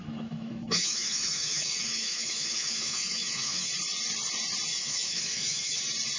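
Handheld laser torch working into a rusty steel pipe, throwing sparks: a low hum, then a loud, steady high hiss that starts about a second in.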